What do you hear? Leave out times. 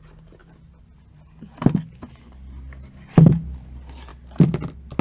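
Cardboard packaging being handled by hand: a few knocks and thumps with light rustling.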